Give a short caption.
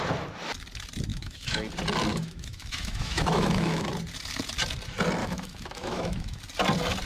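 Wet concrete being mixed with a rake in a metal wheelbarrow: gravel and cement scraping and sloshing against the tray in uneven strokes.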